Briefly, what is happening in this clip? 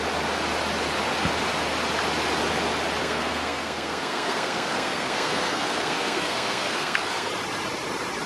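Steady rushing roar of aircraft turbine engines.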